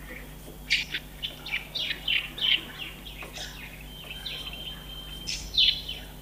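Small birds chirping in quick, high, downward-sweeping notes, in several short runs, over a faint steady hum.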